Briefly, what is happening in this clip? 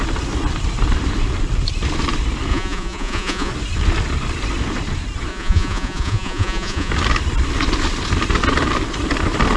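Propain Tyee full-suspension mountain bike being ridden fast on a dirt trail: knobby tyres rolling and crunching over dirt and dry leaves, with small chain and frame rattles. Wind rushes over the camera's microphone, giving a constant uneven rumble.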